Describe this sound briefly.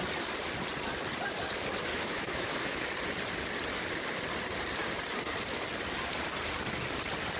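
Steady rush of fast-flowing floodwater across a street in heavy rain; the flood is rising quickly.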